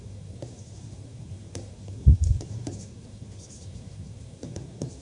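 A stylus scratching and tapping on a tablet while writing by hand, in faint scattered clicks and short scrapes. About two seconds in, a short low thump is the loudest sound, followed by a softer one.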